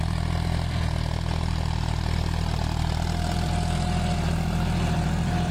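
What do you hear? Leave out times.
John Deere 5050D tractor's three-cylinder diesel engine running steadily under load while pulling a mouldboard plough.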